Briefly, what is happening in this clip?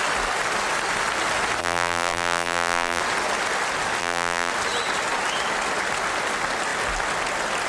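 Arena crowd applauding steadily, greeting the winner of a boxing bout just announced on points.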